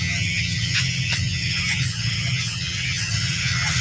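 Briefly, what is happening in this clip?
Electric hair clippers running and cutting short hair.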